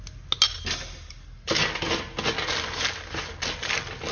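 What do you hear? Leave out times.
Roasted peanuts stirred with wooden chopsticks in a parchment-lined air fryer basket: the peanuts clatter and click.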